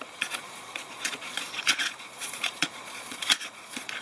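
A thin metal tool scraping and picking at a day-old blob of thinset mortar bonded to a keyed-in Kerdi board. It makes a string of short, scratchy clicks and scrapes, spaced irregularly about every half second to second.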